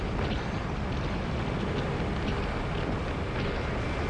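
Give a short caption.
Motorcycle riding at steady road speed: loud, steady wind rumble on the microphone over the engine and tyre noise.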